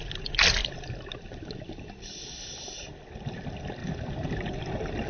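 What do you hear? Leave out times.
Muffled underwater sound of scuba divers breathing through their regulators: a steady low rumble of exhaust bubbles that swells in bursts, with a brighter hiss now and then and a few sharp clicks.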